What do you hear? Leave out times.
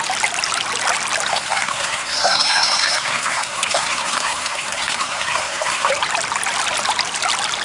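Soft, steady trickle of running water, a fine crackle of small splashes and bubbles.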